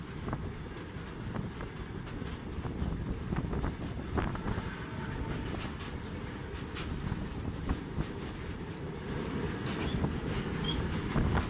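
Freight train's high-sided open wagons rolling past close by: a steady low rumble of steel wheels on rail, with irregular sharp clicks as the wheels pass over the track.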